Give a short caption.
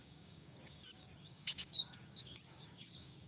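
A ruby-cheeked sunbird (kolibri daun) singing. It gives about eight phrases of quick, high, thin notes, each note sliding downward.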